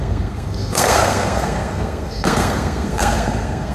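Badminton rackets striking a shuttlecock in a rally: four sharp hits, the last three coming more quickly, each echoing briefly in a large hall.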